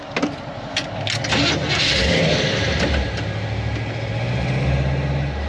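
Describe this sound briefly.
A few clicks.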